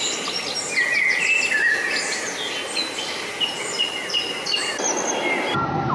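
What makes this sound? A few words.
songbird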